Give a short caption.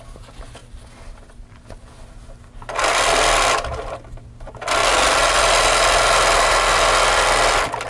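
Bernina B 770 Quilters Edition sewing machine stitching seams in four steady runs.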